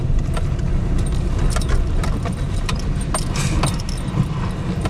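Inside a moving car: the engine and road noise make a steady low rumble, with irregular sharp clicks and small rattles over it.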